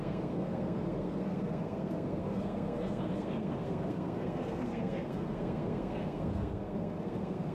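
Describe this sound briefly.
People talking in the background over a steady low hum, with scattered small knocks and clicks as wet sea cucumbers are handled into a plastic crate.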